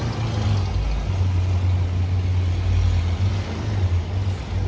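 City street traffic: a steady low rumble of vehicle engines and road noise, cutting off abruptly near the end.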